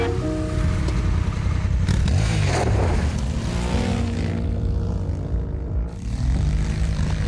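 Honda Africa Twin Adventure Sports' parallel-twin engine revving, rising and falling in pitch as the bike is ridden on loose dirt, with a loud rush of noise about one and a half seconds in and dirt spraying from the tyres.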